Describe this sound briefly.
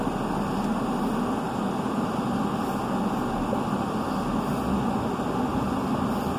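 Steady car cabin noise: engine and road noise heard from inside a car being driven.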